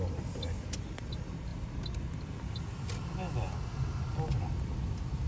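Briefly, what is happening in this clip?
Steady low road rumble inside a moving car at highway speed, from tyres and engine.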